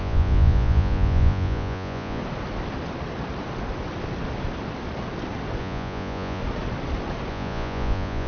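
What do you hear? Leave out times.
Steady rush of water over river rapids.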